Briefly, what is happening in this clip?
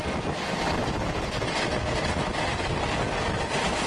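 Indian Railways passenger trains running side by side at speed: a steady rumble of the coaches with wheels clattering over the rail joints, heard close up from a moving train.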